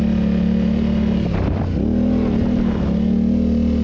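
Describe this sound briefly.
Yamaha Ténéré adventure motorcycle's engine running as it is ridden slowly over rough ground, the note rising and falling with the throttle.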